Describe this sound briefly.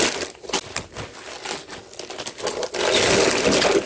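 Plastic bag liner and disposable gloves crinkling and rustling as hands pack vegetables into a lined kimchi container.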